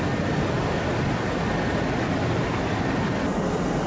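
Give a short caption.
Steady noise of a Kintetsu 2800-series electric train standing at an enclosed station platform, its onboard equipment running, with an even rumble and hiss and no distinct knocks or announcements.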